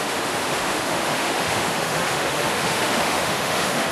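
River rapids rushing steadily over rocks, heard close to the microphone as the white water churns around it.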